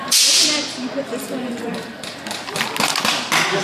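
A small wooden toy truck kit being handled: a loud, sharp scraping burst just after the start that dies away within half a second, then a quick cluster of light knocks about three seconds in.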